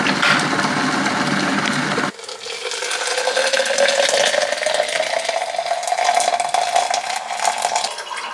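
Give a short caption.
Hot water poured from a glass electric kettle into a plastic tumbler, the pitch rising steadily as the tumbler fills. Before the pour, a few clicks and a steady rushing noise that stops abruptly.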